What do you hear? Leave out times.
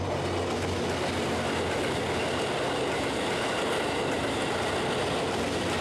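JR West Series 87 Twilight Express Mizukaze diesel-electric hybrid train passing close by. Its engine hum is heard as it approaches.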